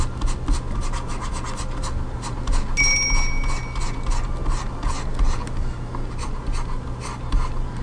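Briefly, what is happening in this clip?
Stylus scratching across a graphics tablet in many quick short strokes while painting hair, over a steady low hum.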